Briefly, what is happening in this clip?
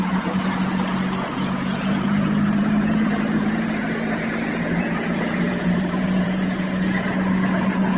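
Road traffic on a street picked up by a security camera's built-in microphone: a steady hiss of passing vehicles over a constant low hum.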